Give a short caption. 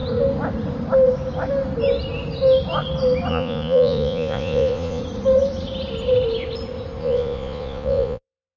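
Wildlife ambience.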